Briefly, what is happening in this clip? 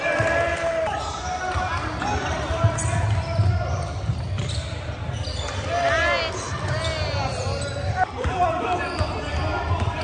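Basketball bouncing on a hardwood gym floor during play, with players' voices calling out, all echoing in a large gymnasium.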